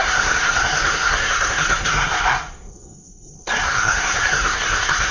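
Royal Enfield 650's electric starter cranking its parallel-twin engine in two long attempts, about a second apart, with the engine turning over but not firing. The owner suspects a weak battery or the bike's original relays.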